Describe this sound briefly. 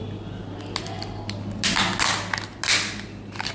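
Foil and plastic packaging of a surprise egg handled close up.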